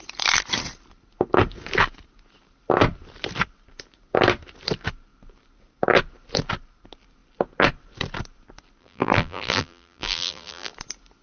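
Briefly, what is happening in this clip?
Fluffy white NIVEA-cream slime being squeezed and pressed by hand and with a small plastic case.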